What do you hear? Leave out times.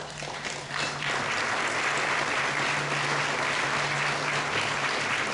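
Audience applauding.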